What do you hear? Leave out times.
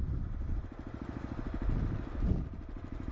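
Honda CB500X's parallel-twin motorcycle engine running while ridden.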